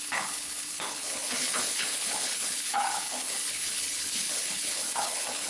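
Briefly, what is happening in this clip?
Sliced mushrooms, onions and curry leaves sizzling in hot oil in a pan while a wooden spatula stirs them, with a few scrapes and knocks of the spatula against the pan.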